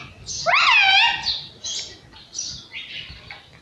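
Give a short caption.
Indian ringneck parakeet calling.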